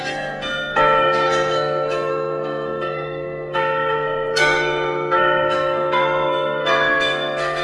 Tournai, Belgique - Tournai carillon
Pascaline Flamme playing at the Tournai carillon, in the belfry. It's a beautiful instrument.
Tournai, Belgium